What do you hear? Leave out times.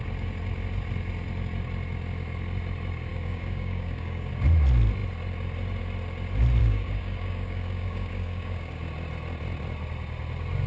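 BMW S1000RR's 999 cc inline-four engine.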